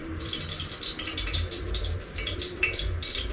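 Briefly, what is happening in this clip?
Pots cooking on a gas stove: a steady hiss with many small crackles and ticks.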